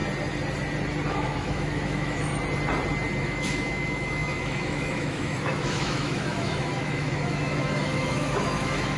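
Eight-spindle, 32-tool CNC wood milling machine running: a constant mechanical hum with a steady high tone from the spindles, and a few faint clicks.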